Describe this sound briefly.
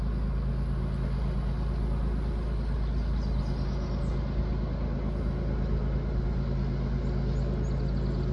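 Diesel freight locomotives pulling a heavy train upgrade, their engines' low, steady drone growing louder as the train approaches. Faint bird chirps come through above it.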